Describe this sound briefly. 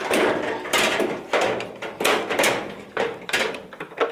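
Washing machine drum suspension springs being worked off their hooks: a run of short metal clanks, clicks and rattles.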